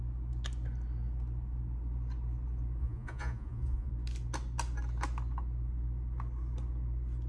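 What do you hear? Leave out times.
Trading cards and rigid clear plastic card holders handled on a tabletop.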